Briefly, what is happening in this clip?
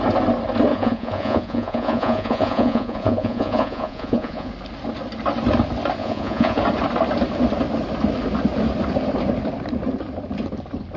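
Diesel engines of heavy earthmoving machinery running.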